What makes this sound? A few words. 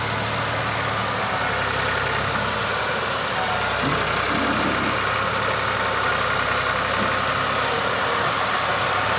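tractor engine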